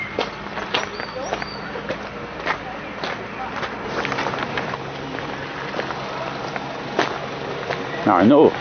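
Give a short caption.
Footsteps on a gravel path, irregular crunches while walking.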